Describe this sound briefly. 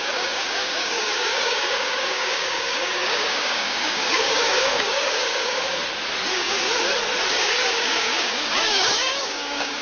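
Several 1/10-scale electric RC off-road buggies running laps on a dirt track, their motors and drivetrains whining up and down in pitch as they accelerate and brake, over a steady rushing noise.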